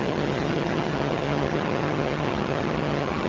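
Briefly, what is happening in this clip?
Steady wash of sea surf breaking along a shallow reef shore, with some wind.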